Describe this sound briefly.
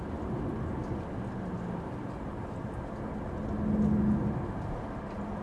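Continuous deep, steady noise from a sleep-noise track sold as white noise, its energy mostly low down rather than evenly spread.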